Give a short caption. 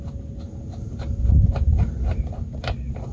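Bar nuts being unscrewed from a Stihl chainsaw's side cover: scattered small metal clicks and scrapes.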